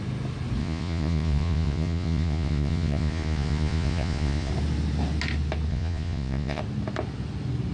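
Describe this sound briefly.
A steady low mechanical rumble.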